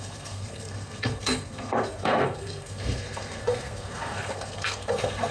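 A wooden spoon stirring thick duck curry in a nonstick pot: wet scraping and sloshing, with a few sharp knocks of the spoon against the pot. The knocks cluster between one and two seconds in, and the last of these is the loudest.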